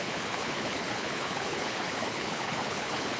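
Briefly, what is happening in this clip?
Rushing mountain creek.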